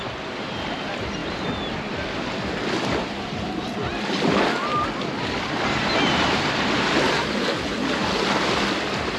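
Baltic Sea surf, waves breaking and washing ashore in a steady rush of noise.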